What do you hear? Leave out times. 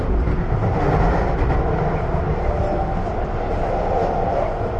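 Tokyu Den-en-toshi Line commuter train running, heard from inside the front car.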